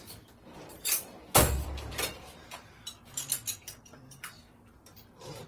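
A loud thump about one and a half seconds in, among scattered clicks and knocks of tools and parts being handled.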